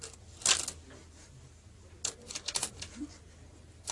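Metal coins clinking and clattering against each other in a cash register drawer's coin tray as a cat's paw rakes and scoops them. A loud clatter comes just under a second in, a quick run of clinks around two to three seconds in, and a couple more near the end.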